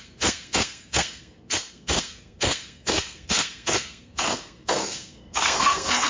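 Compressed-air blow gun fired in short blasts of hissing air, about two a second, with one longer blast near the end. It is blowing out the oil holes and cam follower bores of a VQ37VHR cylinder head to clear dirt or debris before assembly.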